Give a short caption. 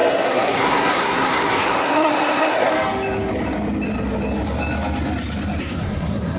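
A train passing close by, led by EMD GP38-2 diesel locomotives with their 16-cylinder two-stroke engines.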